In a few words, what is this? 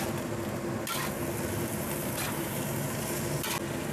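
wok stir-frying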